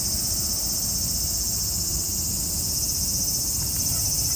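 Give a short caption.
Steady, high-pitched chirring chorus of insects, crickets among them, with a low rumble underneath.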